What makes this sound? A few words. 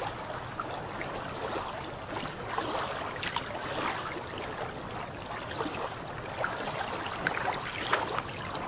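waves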